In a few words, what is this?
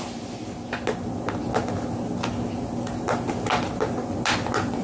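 plastic cup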